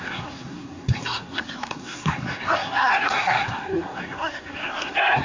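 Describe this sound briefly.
Footballers' voices shouting and calling to one another during open play, with a few sharp thuds of the ball being kicked.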